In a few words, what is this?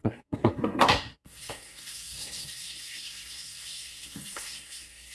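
water tap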